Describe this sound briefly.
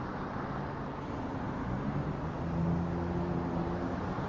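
City street traffic: motor vehicles running and passing, with a low engine hum under the swelling noise of tyres and traffic, growing slowly louder.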